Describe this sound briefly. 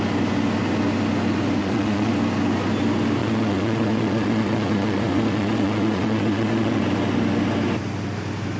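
Diesel passenger train running past slowly.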